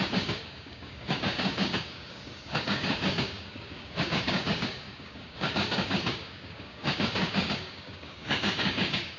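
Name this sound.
freight train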